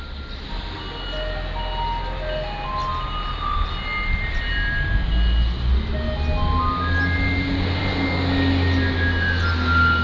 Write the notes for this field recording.
In the Square, Small village, Next to the temple, Traffic Sound